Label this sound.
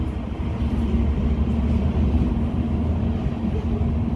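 freight train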